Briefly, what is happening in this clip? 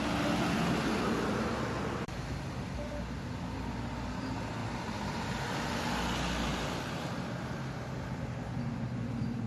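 Street traffic: motor vehicles, a motor scooter among them, passing by one after another.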